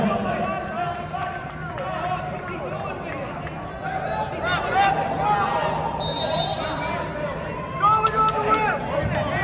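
Scattered shouting from coaches and spectators during a wrestling bout, with a few sharp knocks near the end.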